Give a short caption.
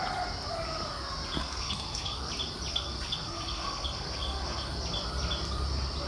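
Insects calling in the trees: a steady high-pitched buzz.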